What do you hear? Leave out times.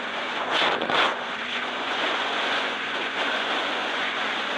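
Quad bike engine running at speed with wind buffeting the microphone.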